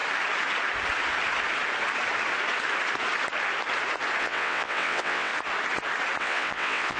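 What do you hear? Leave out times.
Long, steady applause from a large audience.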